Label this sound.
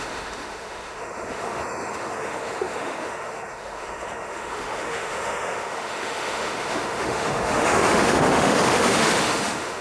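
waves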